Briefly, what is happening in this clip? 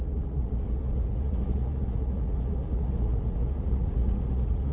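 Steady low drone of a Mercedes-Benz Sprinter van's engine and tyres heard from inside the cab while driving on a concrete road.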